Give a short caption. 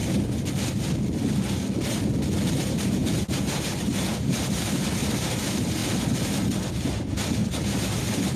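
Hurricane-force eyewall wind and heavy rain battering a truck, heard from inside the cab: a loud, continuous rush of wind with rain hitting the windshield.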